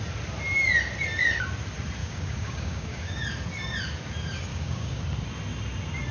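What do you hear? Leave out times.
Several wild birds calling.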